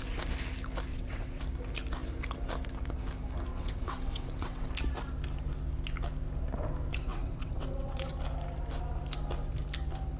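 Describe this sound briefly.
Close eating sounds of dahi puri: crisp puri shells crunching as they are bitten, and chewing.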